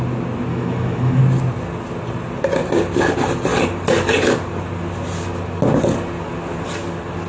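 Hard plastic flour container being handled over a dough board: a run of taps and knocks as flour is shaken out of it, then a sharp double knock about six seconds in as it is put down.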